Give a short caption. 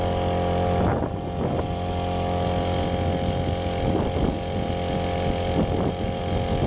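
Small 52cc two-stroke gasoline outboard motor running steadily at cruising speed, pushing an inflatable boat, heard close up from on board.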